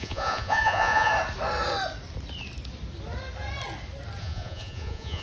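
A rooster crowing once, about half a second in: a single crow of several joined parts lasting about a second and a half, the loudest sound here. Fainter short chirps and calls follow.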